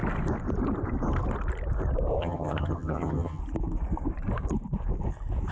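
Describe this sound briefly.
Splashing and gurgling of river water against a dog's chest-mounted action camera as the dog runs in and swims, with rumble and knocks of the camera rubbing and bouncing on the microphone.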